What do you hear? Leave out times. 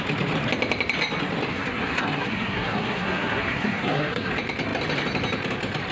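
Excavator-mounted hydraulic rock breaker hammering into a brick wall in a rapid, continuous pounding without pauses.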